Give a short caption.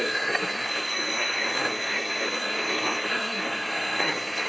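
EPE foam fruit-net extrusion line running: a steady machine hiss and hum with a high, constant whine, broken by a few faint clicks.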